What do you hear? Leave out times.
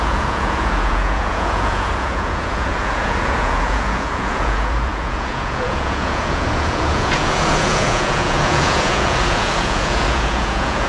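Steady city street traffic.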